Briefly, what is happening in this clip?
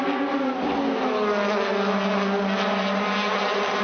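DTM touring cars' 4-litre V8 racing engines running at speed as several cars come past.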